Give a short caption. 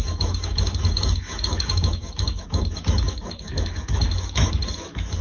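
Damp microfibre cleaning cloth (Norwex EnviroCloth) rubbing in continuous back-and-forth wiping strokes on a painted door frame.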